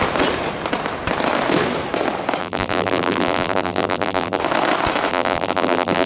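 Aerial firework shells bursting in quick succession, a dense run of bangs with no pause between them.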